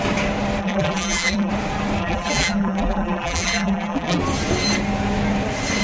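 Band saw running with a steady hum, with a harsher high rasp about once a second as the blade cuts through a pangasius fish into steaks.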